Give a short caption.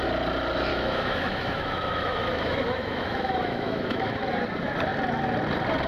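Yamaha Factor 150's single-cylinder engine running as the motorcycle is ridden slowly, its pitch rising and falling with the throttle, under a steady rush of road and wind noise.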